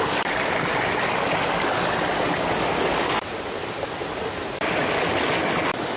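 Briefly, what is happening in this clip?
Stream water running over rocks in a small cascade.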